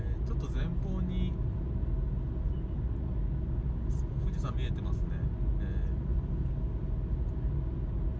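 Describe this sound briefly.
Car cabin road noise while driving.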